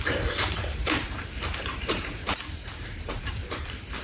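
Close-miked eating sounds: wet chewing and mouth smacks of someone eating marinated pork, with a few sharper clicks of metal chopsticks against the frying pan, over a low steady hum.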